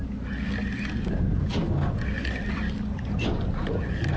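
Wind buffeting the microphone over water sounds against a boat, with scattered knocks and clicks as a spinning reel is handled and wound.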